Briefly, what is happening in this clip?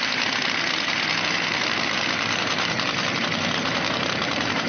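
Supercharged nitro drag-racing engines, very loud.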